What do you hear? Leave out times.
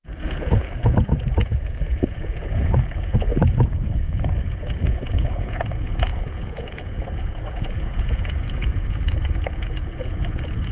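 Underwater sound picked up by a diver's camera while spearfishing: a steady, muffled low rush of water.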